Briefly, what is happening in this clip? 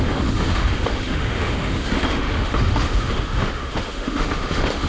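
Mountain bike riding fast down a dirt trail: the tyres rolling over dirt and rocks, with frequent sharp clicks and rattles from the bike and a low wind rumble on the microphone.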